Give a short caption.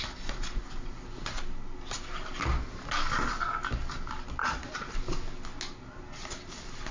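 Trading cards being handled at a table: faint scattered rustles and clicks as cards are slid and flipped.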